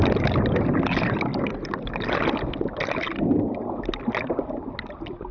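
Water bubbling and churning around a submerged camera, a dense rush full of small bubble clicks that slowly fades.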